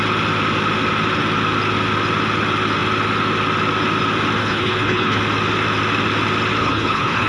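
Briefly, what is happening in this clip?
Massey Ferguson 240's three-cylinder diesel engine running steadily, driving the hydraulics that tip a trolley loaded with soil.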